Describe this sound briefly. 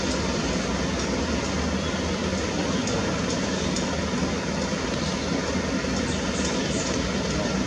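Steady outdoor ambience of murmuring voices and distant traffic hum.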